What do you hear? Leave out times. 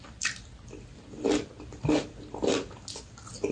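Close-miked chewing and mouth sounds of someone eating spoonfuls of rice in sauce, a soft, irregular string of short clicks and smacks.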